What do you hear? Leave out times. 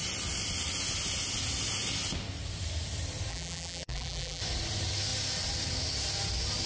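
Plasma cutter cutting steel under a Jeep JL, a steady hiss of the arc and air.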